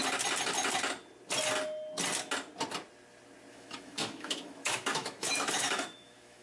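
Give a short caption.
Williams Fun Fest electromechanical pinball machine in play: pop bumpers firing and score reels and relays clacking in rapid bursts with short pauses, and a held ringing tone several times.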